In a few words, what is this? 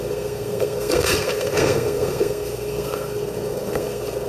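camera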